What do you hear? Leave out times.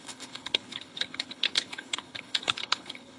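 Typing on a computer keyboard.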